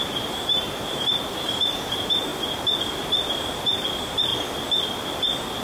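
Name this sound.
animal call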